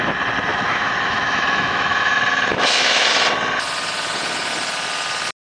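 Water tanker truck's engine running steadily while it sprays water, with a brief louder hiss about two and a half seconds in; the sound cuts off suddenly near the end.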